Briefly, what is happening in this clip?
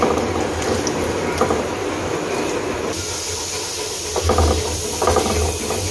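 Chopped garlic sizzling in hot oil in a non-stick pan, stirred with a silicone spatula.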